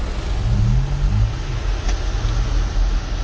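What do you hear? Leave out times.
Low rumble of a vehicle's engine and cabin as it drives through floodwater.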